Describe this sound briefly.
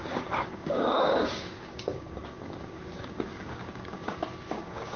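Baby scarlet macaws scuffling and scratching about in wood shavings against a plastic sheet. Scattered small clicks and rustles.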